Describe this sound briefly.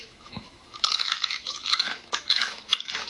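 Close-up eating sounds: a person chewing and crunching food.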